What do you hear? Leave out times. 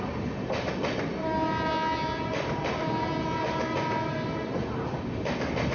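Indian Railways WAP-7 electric locomotive and its LHB passenger coaches passing at speed: a steady rumble with a run of sharp wheel clicks over the rail joints.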